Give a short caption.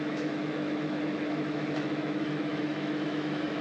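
Metal lathe running with its four-jaw chuck spinning: a steady machine hum with a strong single tone over a noisy whir.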